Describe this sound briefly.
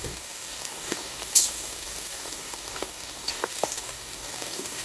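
Tuna kebabs sizzling steadily as they fry in oil in a pan. A fork and spatula turning them make scattered light clicks and scrapes against the pan.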